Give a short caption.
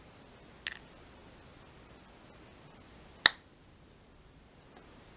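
Two sharp clicks of a plastic syringe tip knocking against a clear plastic cup.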